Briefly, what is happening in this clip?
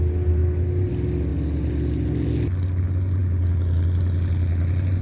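Race jet boat engines running hard on the river, a steady high-revving drone.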